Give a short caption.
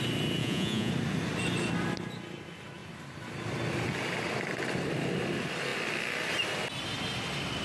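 Heavy, slow road traffic on a wet road: car and truck engines running with tyre noise, and a few short car-horn toots.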